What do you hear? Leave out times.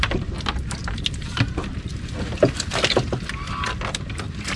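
Water splashing and sloshing with many sharp clicks and knocks as net fish traps are handled from a small boat, over a steady low rumble.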